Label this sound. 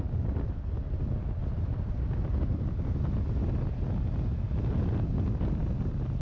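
wind noise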